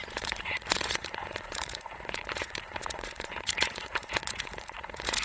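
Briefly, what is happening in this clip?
Skis sliding through deep powder snow behind a running dog team: a continuous rough scraping and crackling, dense with sharp ticks.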